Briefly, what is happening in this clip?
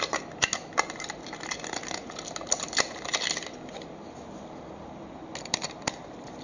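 Small hard plastic toy pieces, likely toy trains and track parts, being handled, giving irregular light clicks and taps.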